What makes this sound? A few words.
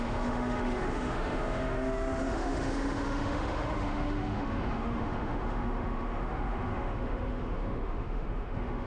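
car engine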